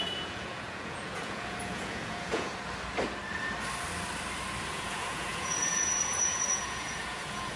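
A JR East HB-E300 series hybrid train pulls slowly past at close range, arriving at a platform, with a steady rumble of wheels and running gear. Two sharp knocks about two and a half seconds in, and a thin high squeal late on as the train slows.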